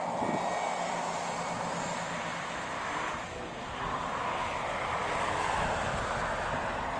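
Boeing 747-8F's four GEnx jet engines running steadily as the freighter rolls out along the runway after landing, a broad, even jet noise that hardly changes.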